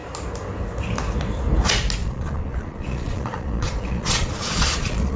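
Cardboard retail box being opened by hand: scattered clicks and scrapes of the box flap and packaging, with a sharp click about one and a half seconds in and a longer scraping rustle near the end as the inner tray is slid out.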